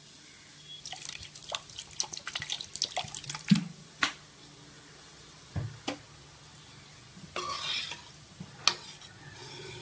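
Steel ladle stirring watery dal in a metal pot, with irregular clinks against the pot's sides and liquid sloshing, the loudest clinks about three and a half seconds in. This is the water and spice powders being mixed into the cooked dal for sambar.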